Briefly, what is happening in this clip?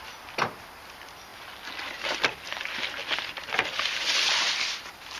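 A small cardboard box of hardware is cut and torn open by hand.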